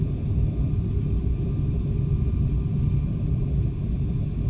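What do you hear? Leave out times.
Cabin noise of a twin-turboprop airliner: steady engine and propeller drone on final approach.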